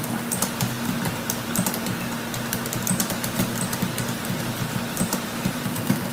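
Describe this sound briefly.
Typing on a laptop keyboard: a quick, irregular run of soft key clicks, over a faint steady low hum.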